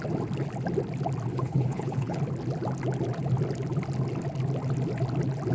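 Bubbling, pouring water sound, a dense patter of droplets, with a low steady hum beneath it.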